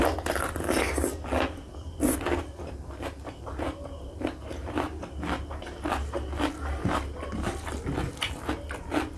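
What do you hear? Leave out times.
Close-up eating sounds.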